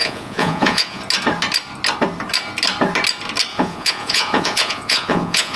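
Shop press being worked in steady strokes, a cluster of metallic clicks with a low thud about every three-quarters of a second, as it forces a still very tight, long-seized piston down out of the cylinder block.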